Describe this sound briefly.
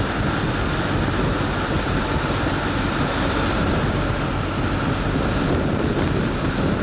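Motorcycle running at a steady cruising speed on the open road, picked up by a camera mounted on the bike: heavy, steady wind rush on the microphone over the engine.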